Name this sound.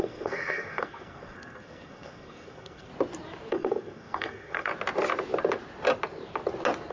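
wires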